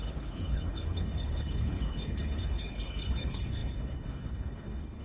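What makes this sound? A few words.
crossing bell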